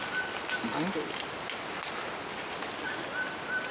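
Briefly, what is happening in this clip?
Steady high-pitched drone of insects, with a few faint sharp clicks scattered through it.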